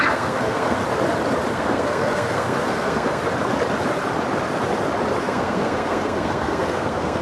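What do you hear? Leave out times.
Fast-flowing woodland stream rushing steadily over leaf litter and rocks.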